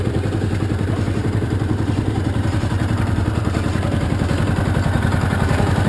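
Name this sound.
motorcycle engine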